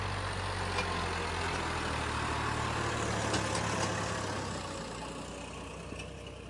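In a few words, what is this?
tractor engine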